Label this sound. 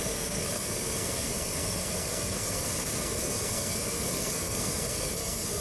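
balloon burner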